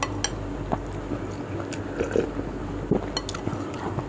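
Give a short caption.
Close-miked eating: a metal spoon and fork clinking and scraping irregularly on a ceramic plate, with chewing of bakso meatballs and rice in between.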